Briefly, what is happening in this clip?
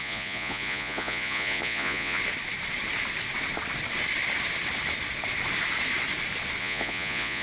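Snowboard sliding and carving down packed, groomed snow: a steady scraping hiss from the board's base and edges, with scattered small ticks.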